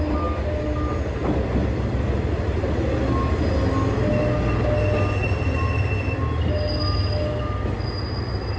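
Diesel railcar pulling into the platform, its engine and wheels giving a steady low rumble, with brakes and wheels squealing in long steady tones through the second half.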